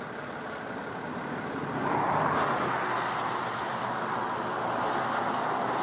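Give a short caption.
Highway traffic noise.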